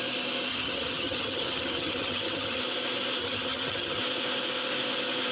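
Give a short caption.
NutriBullet blender grinding dry Kamut grain into powder. A few clicks as the cup is seated and pressed onto the base.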